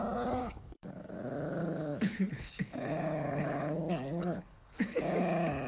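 Chihuahua growling in long, steady stretches with short breaks between them; the sound drops out briefly about half a second in.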